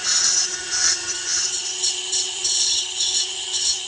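Flexible-shaft rotary grinder running with a small bit grinding inside the exhaust port of an aluminium motorcycle cylinder block. The tool's steady whine is broken by repeated short scraping bursts as the bit cuts away rough casting excess.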